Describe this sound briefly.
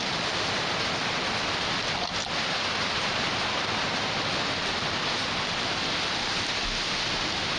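Steady, even rushing of a rain-swollen creek running high.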